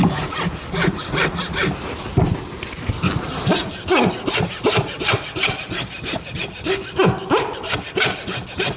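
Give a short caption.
Farrier's rasp scraping a horse's hoof wall in rapid repeated strokes, roughening and grooving the wall so glue can anchor into it.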